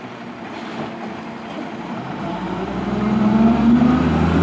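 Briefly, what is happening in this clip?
McNeilus Autoreach side-load garbage truck working close by, its engine revving up and down in loud swells as it drives the hydraulic arm.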